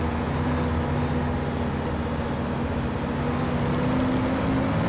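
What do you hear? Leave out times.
A vehicle engine running with steady road noise.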